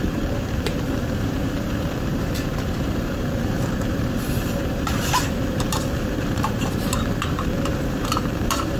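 Steady low rushing background with a faint hum. Light plastic clicks and taps come mostly in the second half, as a plastic petri dish and its lid are picked up and handled.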